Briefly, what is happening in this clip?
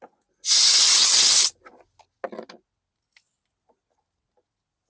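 Compressed-air blow gun blasting dirt out of a lawn mower's air filter and filter housing, in bursts of loud hiss.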